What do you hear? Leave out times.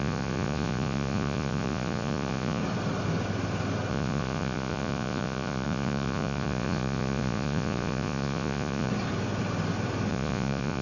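Miele W1 front-loading washing machine running with water in the drum.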